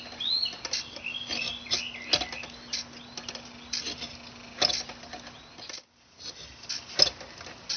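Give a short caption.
Marble-run automaton running: a steady stream of light clicks and taps from its mechanism and marbles over a faint steady hum from its gear motor.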